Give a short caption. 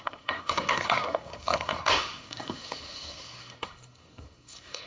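Small plastic toy accessories being handled, with a string of light clicks and taps.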